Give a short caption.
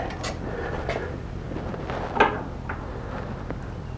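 A handful of short metal clicks and clinks from a socket and small 11 mm nuts being worked onto a carburetor's mounting studs.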